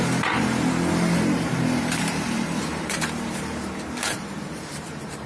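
A tarot card deck shuffled by hand: cards sliding against each other, with a few sharp clicks as they are tapped and snapped together, the loudest about half a second in.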